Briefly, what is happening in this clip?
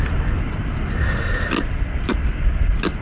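Long-nose pliers clicking against a fishing hook as it is worked out of the corner of a giant trevally's mouth.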